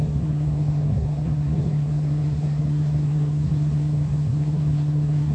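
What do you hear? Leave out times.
Steady low drone of a passenger ship's twin Cummins diesel main engines heard on board, a constant deep hum that holds an even level throughout.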